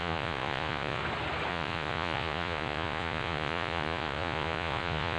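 Shallow river water running past a stony bank: a steady, even rushing hiss.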